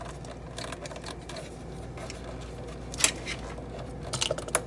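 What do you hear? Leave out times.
Light plastic clicks and rattles of hands unclipping a refrigerator's wiring cord from its plastic retaining clips.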